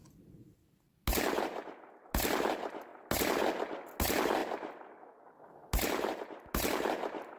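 Panzer EG200 semi-automatic 12-gauge shotgun fired seven times in quick succession, about a second apart with a slightly longer pause after the fourth shot. Each shot echoes briefly. The action cycles every round of the 1 1/4 oz Winchester Super X loads.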